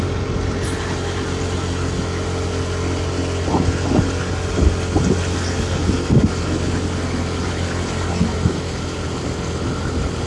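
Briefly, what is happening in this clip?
Motorcycle engine running steadily at cruising speed, with wind buffeting the microphone.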